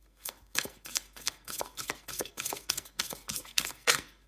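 A deck of oracle cards being shuffled by hand: a quick, uneven run of sharp card snaps and slaps, starting just under a second in.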